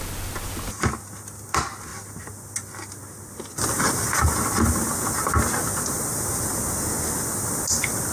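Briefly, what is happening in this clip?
Scattered light clicks and knocks of a VGA expansion card being handled and pushed into the slot of a 386 mainboard.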